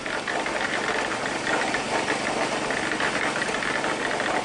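Portable concrete mixer running steadily, driven by the small engine on its frame.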